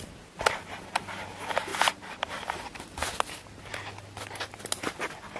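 Footsteps crunching over rough ground, with scattered clicks and rustles over a faint steady low hum.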